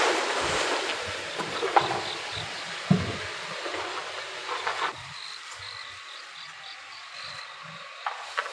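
Fired pots and kiln bricks being handled: rustling, with a few light knocks and clinks. Insects chirp in the background in a thin, repeating high trill.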